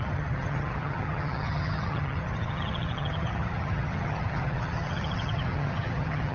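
Steady low rumble outdoors, with a small bird singing a short, rapid trill of evenly spaced high notes three times, a couple of seconds apart.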